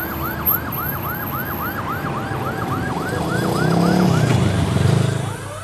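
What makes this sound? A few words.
siren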